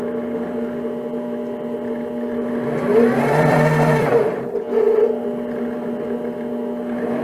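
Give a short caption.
Grizzly G0765 mini-lathe running, with a steady hum and whine from the spindle motor.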